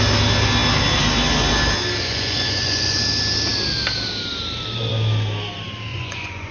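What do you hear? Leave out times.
Table saw ripping a small piece of wood, the motor running with a steady hum.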